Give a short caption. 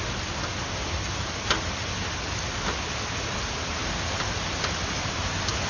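Gentle, steady rain falling.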